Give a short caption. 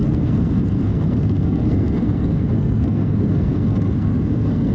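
Airliner jet engines at takeoff power and the wheels on the runway, heard from inside the cabin as a loud, steady, deep rumble during the takeoff roll.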